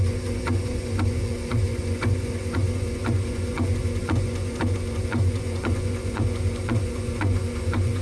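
Opened Commodore floppy disk drive running, its head stepper clicking about twice a second as it moves the read/write head from track to track, over the hum of the drive motor.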